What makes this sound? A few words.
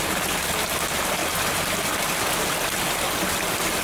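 rain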